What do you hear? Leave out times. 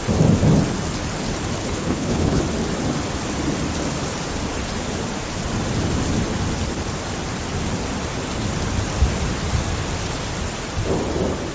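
Steady rain falling, with low rolls of thunder.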